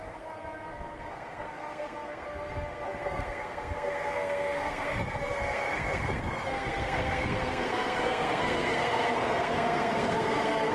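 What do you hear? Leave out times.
Electrostar electric multiple unit slowing as it runs through, its traction motors whining in several tones that fall steadily in pitch over a rumble of wheels on rail.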